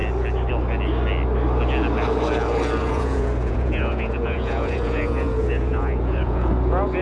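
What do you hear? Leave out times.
In-car sound of an Outlaw Late Model race car's V8 engine under race load, its pitch swelling and sagging with each straight and corner.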